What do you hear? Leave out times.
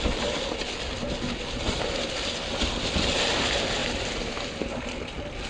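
Mountain bike tyres rolling over dry fallen leaves and rocky trail: a continuous crackling rush, broken by frequent knocks and rattles from the bike as it goes over bumps.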